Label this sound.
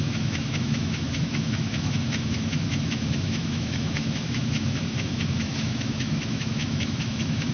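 felting needle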